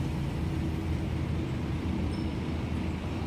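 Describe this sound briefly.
Street traffic.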